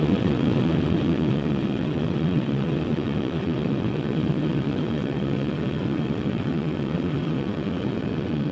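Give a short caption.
Cabin noise of a Boeing 737-700 rolling out on the runway after landing: a steady rumble of engines and wheels that slowly fades as the aircraft slows.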